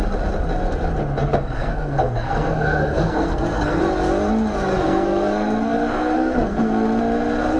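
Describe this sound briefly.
Rally car engine heard from inside the cockpit, revving hard and repeatedly climbing in pitch and dropping back through gear changes.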